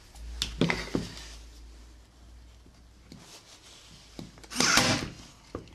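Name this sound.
staple gun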